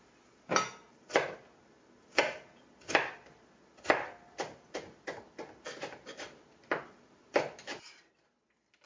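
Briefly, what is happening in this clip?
Chef's knife chopping green onion and carrot on a wooden cutting board.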